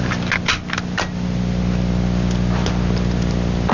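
Sharp clicks from handling a portable cassette player and pressing its buttons: four in the first second or so, then single clicks near the end. Under them, from about a second in, a steady low hum.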